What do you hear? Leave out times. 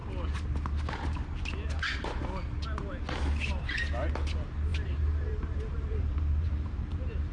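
Tennis rally on a hard court.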